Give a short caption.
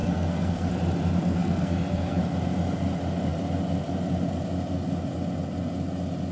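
Kubota AR96 combine harvester running steadily while harvesting rice, a constant engine drone.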